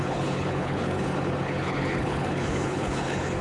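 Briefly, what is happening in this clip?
Steady hum and rush of air from an electric fan running in the room.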